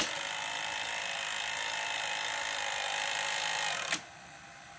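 Sanyo VTC-8200 V-Cord II video tape player loading a tape: a click as it engages, then about four seconds of really loud mechanical whirring as the mechanism wraps the tape around the head drum. A second sharp click follows, after which the machine runs quietly. The owner suspects the mechanism needs more lubrication.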